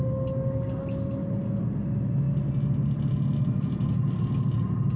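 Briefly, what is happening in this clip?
A Setra S415 NF bus driving.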